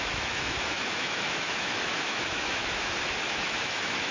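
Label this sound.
waterfall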